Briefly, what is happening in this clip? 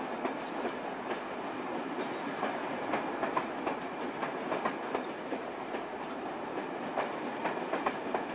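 A passenger train of Deutsche Reichsbahn coaches rolling through the station tracks, the steel wheels clattering over the rail joints and points in a steady, irregular clickety-clack.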